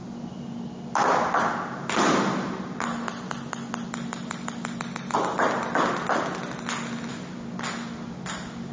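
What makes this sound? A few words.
table tennis ball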